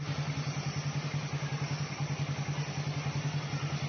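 An engine idling, a steady low hum that pulses evenly and rapidly.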